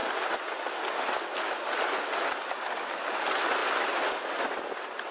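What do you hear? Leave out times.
Strong wind blowing over the microphone: a loud, steady rushing that swells and eases a little.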